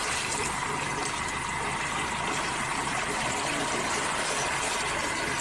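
Steady background of river water with the faint, even hum of a boat's motor.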